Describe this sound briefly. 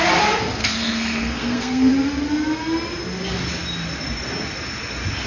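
The paddle steamer Waverley's triple-expansion diagonal steam engine running, a steady mechanical clatter of its turning cranks and rods.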